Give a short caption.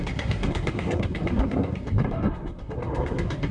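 Hydraulic demolition excavator working on a concrete building.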